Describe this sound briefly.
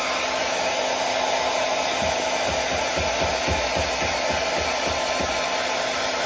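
Hand-held hair dryer blowing on its fan setting with no heat: a steady rush of air with a faint constant whine.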